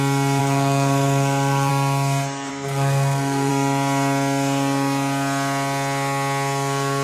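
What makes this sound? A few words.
goal horn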